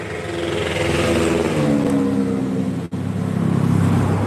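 A motor vehicle's engine passes, louder at first, then its pitch falls away as it goes by. The sound drops out briefly about two and a half seconds in, followed by a low, steady engine hum.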